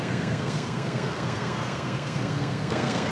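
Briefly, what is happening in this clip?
Steady low rumble of a vehicle engine running nearby, over outdoor background noise.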